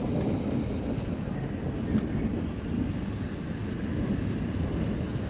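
Low rolling rumble of thunder from a lightning storm, loudest at the start and then easing to a steady grumble.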